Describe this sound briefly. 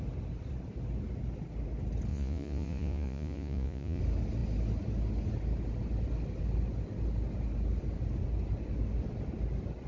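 River ferry's engine running with a steady low hum and wind buffeting the microphone.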